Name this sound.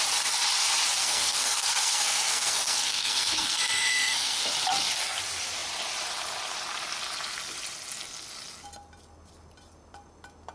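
sizzling sauce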